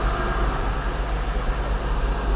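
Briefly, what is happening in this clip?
3rd-generation Acura TL Type S 3.5-litre V6 running steadily with a deep, even hum, freshly fitted with a new clutch, flywheel and solid engine mounts; it runs rough enough that the whole car vibrates.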